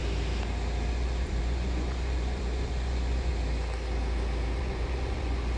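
Steady low mechanical hum with a deep rumble underneath, unchanging throughout.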